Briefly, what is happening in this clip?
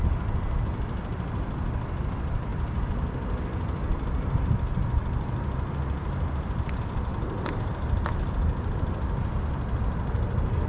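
Outdoor ambience of a steady low rumble from distant road traffic and wind on the microphone, with a few faint scattered clicks.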